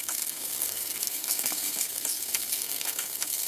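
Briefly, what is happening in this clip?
Raw glutinous rice and Chinese sausage sizzling in a wok in the sausage's own rendered fat, with a metal spatula continually scraping, turning and tossing the grains against the pan, giving a steady hiss dotted with small scrapes and clicks.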